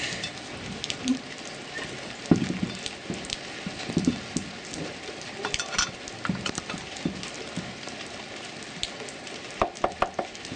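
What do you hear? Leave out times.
Steady patter of rain with scattered short metal clicks and clinks as wheel bolts are threaded by hand into a steel wheel.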